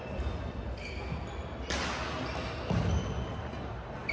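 Court sounds of a badminton doubles game in a large sports hall: a sharp crack about two seconds in, a dull thump about a second later, and short squeaks of sports shoes on the wooden court near the end.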